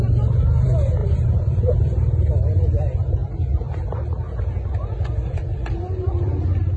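Steady low rumble of street traffic, with indistinct voices of people close by.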